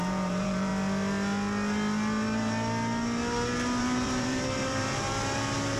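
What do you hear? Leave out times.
Mazda MX-5's BP05 1.8-litre four-cylinder with big cams, run hard on track and heard from inside the stripped cabin.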